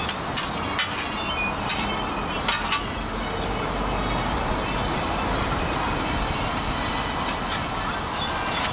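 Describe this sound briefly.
Pork tripe, noodles and vegetables sizzling steadily on a hot, steaming flat-top griddle, with occasional sharp clicks and scrapes of the cooking utensils on the plate.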